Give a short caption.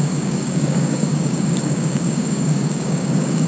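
Insects trilling steadily in one high, unbroken buzz, over a low background hiss.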